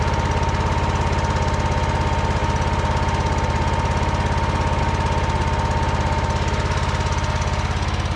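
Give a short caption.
Kohler Courage 26 engine of a Craftsman garden tractor running steadily, with a constant high whine over the engine note.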